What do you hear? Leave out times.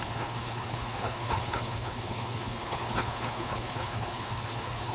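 A corgi and a golden retriever at play.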